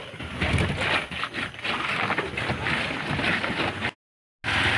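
Concrete-pour site work: irregular knocks and scrapes with faint voices. The sound cuts out briefly about four seconds in and returns as a louder, steady noise with a low hum.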